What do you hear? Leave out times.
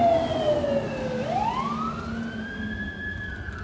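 Traffic and truck engine noise.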